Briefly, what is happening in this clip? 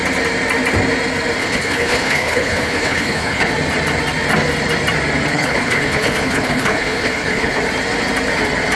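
Electric winch motor running steadily as it draws the car up onto a flatbed trailer, with scattered creaks and clicks.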